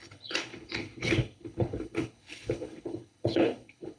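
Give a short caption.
Scattered knocks and clicks of a fan motor and its parts being handled and worked with pliers on a workbench. A small bird chirps over and over in the background, short high notes in quick runs.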